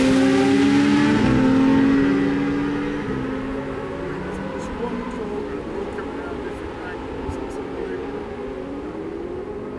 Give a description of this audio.
Gold Cup 2020 ... 600 evens qualifying ... dpas bag MixPre3 ... Memorial out ... red-flagged ...